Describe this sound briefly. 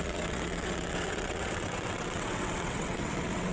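Car engines idling steadily.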